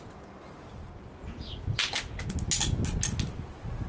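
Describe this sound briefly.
Dry, ripe wisteria seed pods bursting open with sharp snapping cracks.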